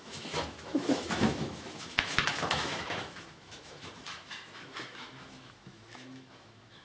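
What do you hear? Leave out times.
Basenji dogs play-wrestling on a fabric sofa.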